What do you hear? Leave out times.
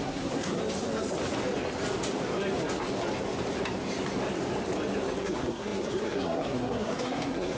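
Escalator running with a steady mechanical rumble while being ridden downward, mixed with background chatter of shoppers' voices.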